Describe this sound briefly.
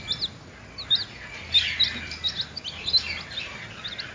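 A group of chicken chicks peeping.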